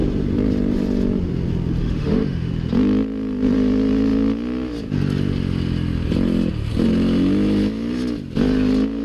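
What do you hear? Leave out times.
Dirt bike engine heard close up from the rider's own bike, its pitch rising and falling constantly with the throttle.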